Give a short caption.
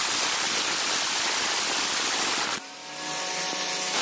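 Electric angle grinder's disc grinding hard river stone into a mortar bowl: a steady, harsh grinding hiss. Several times the disc briefly lifts off the stone and only the grinder motor's whine is heard.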